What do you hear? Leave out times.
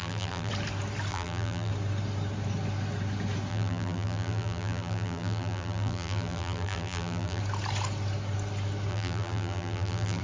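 Tap water running into a bowl of lettuce in a stainless steel sink, with hands swishing and lifting the wet leaves.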